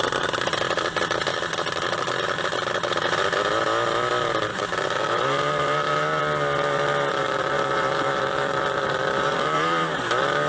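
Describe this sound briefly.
A 45 hp two-stroke boat engine running hard at high revs, its pitch swinging down and back up several times.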